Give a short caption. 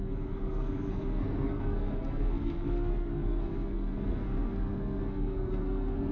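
Caterpillar loader's diesel engine running steadily under load.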